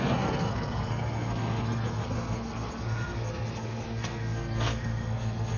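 A motor vehicle engine idling steadily, heard as a low, even hum. There are a couple of faint clicks a little past the middle.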